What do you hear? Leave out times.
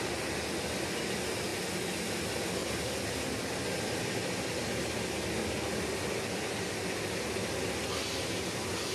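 CC206 diesel-electric locomotive's engine running loud and steady at close range during shunting, a deep, even engine drone.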